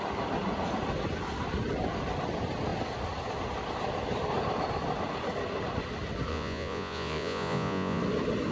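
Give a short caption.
Steady rumble and clatter of two trains running side by side: a passenger train and a goods train of covered wagons, with wheels clicking over the rail joints. It is heard from the doorway of the moving passenger coach.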